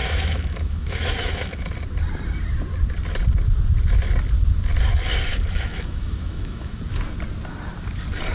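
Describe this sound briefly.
Fishing reel clicking and whirring in repeated short bursts as a hooked chinook salmon is played on the rod.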